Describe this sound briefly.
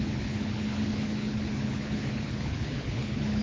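Steady low hum with an even rushing noise beneath it, from the hydroelectric power station at the river weir running.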